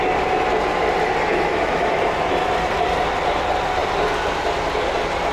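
O scale model freight train rolling past on three-rail track: a steady rattling and clicking of the cars' metal wheels and trucks over the rails. A faint steady whine fades away about halfway through.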